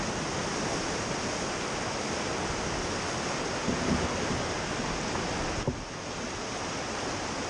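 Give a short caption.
River whitewater rushing and churning steadily around a raft, with a few brief knocks scattered through.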